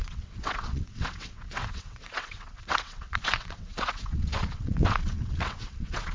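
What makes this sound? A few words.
footsteps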